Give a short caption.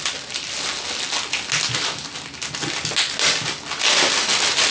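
Thin clear plastic bag crinkling and rustling as hands grip and pull it.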